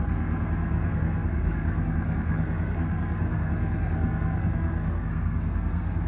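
2014 Yamaha YZF-R1's crossplane inline-four engine idling steadily through an Akrapovič aftermarket muffler.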